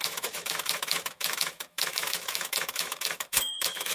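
Rapid clacking keystrokes, about five a second, with a brief pause about two seconds in and a short ringing tone near the end.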